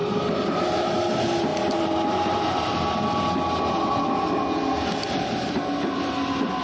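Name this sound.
train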